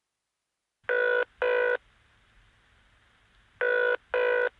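Telephone ringing heard down a phone line, two double rings about three seconds apart: the ringing of an outgoing call before it is answered.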